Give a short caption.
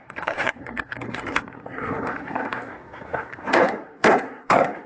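Shotgun fire during a timed stage.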